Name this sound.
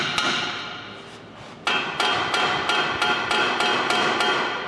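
hammer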